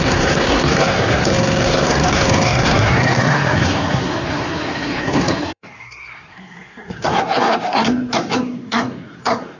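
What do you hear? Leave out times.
Mahindra 275 DI Eco tractor's three-cylinder diesel engine running hard under load, trying to pull free of mud, loud and rough.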